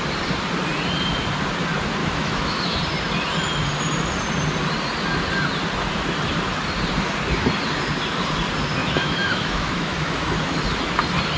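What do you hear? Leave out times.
Forest ambience.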